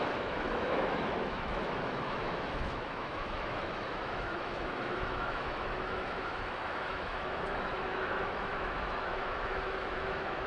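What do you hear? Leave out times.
Airbus A320 jet engines at takeoff thrust through the takeoff roll and lift-off: a loud, steady jet noise with a high fan whine that slowly drops in pitch as the aircraft passes.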